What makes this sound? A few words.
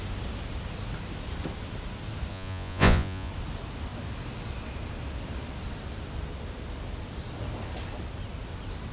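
knock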